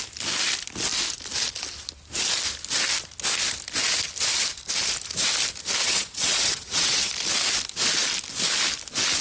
Soundscapes > Nature
Mill St crashing beans shells 11/04/2024
processing dry beans
beans, processing